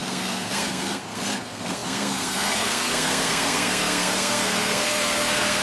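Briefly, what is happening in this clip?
Dirt-track race car engine heard from inside the car.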